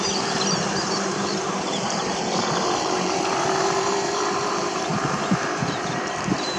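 A steady low engine drone over wind buffeting the microphone and small waves lapping.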